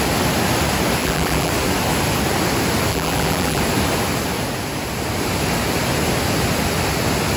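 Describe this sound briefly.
Fast mountain river rushing through whitewater rapids over boulders.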